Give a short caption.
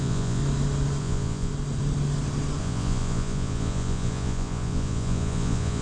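Kawasaki Concours ZG1000's inline-four engine running while riding at road speed, mixed with wind noise. The engine note changes a few times.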